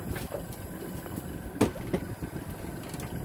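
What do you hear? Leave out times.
Small outboard motor running steadily at trolling speed under a low haze of wind and water. A few sharp knocks cut through it.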